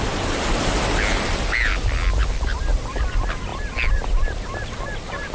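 Birds calling over a steady low background rumble, from a nature soundscape: a few honking calls come about one and a half seconds in, then a run of short repeated chirps, about three a second.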